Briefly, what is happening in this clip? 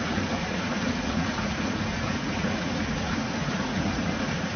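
Bathtub filling from the tap: a steady gush of water pouring into the water already in the tub.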